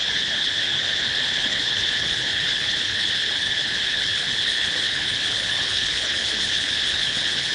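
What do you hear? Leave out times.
A steady, high-pitched chorus of insects droning without a break.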